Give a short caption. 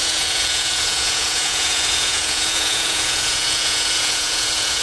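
Foster FK 38-21 21-volt cordless drill running steadily as a twist bit bores into old hard wood.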